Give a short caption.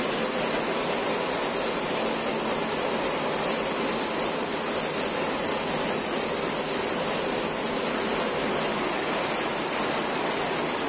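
Richpeace computerized multi-needle quilting and embroidery machine running, its long row of needles stitching together in a steady, even mechanical noise.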